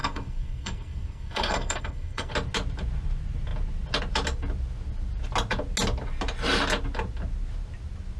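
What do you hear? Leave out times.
A wrench undoing a battery terminal clamp: irregular metallic clicks and taps, some bunched into short quick runs, as the terminal is taken apart.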